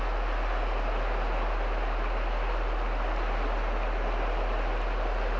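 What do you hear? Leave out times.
Small waves breaking and washing onto a sandy shore, a steady, unbroken rushing, over a constant low hum.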